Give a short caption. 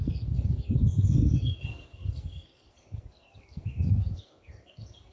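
Wind buffeting the microphone in repeated low gusts, over busy high chirping of small birds.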